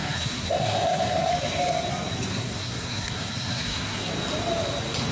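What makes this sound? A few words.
cooing calls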